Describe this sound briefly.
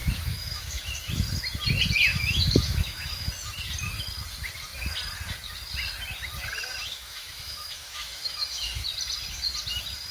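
Bulbuls chirping and whistling in scrubby woodland.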